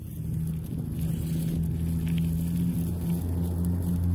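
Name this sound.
motor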